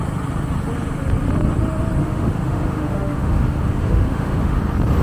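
Motorcycle running along the road, heard from on board: a steady engine and road rumble that grows louder near the end.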